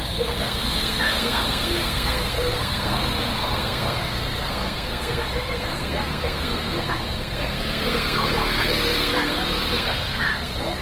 Guangming Rd., Magong City - In the restaurant
In the restaurant
Penghu County, Taiwan, October 2014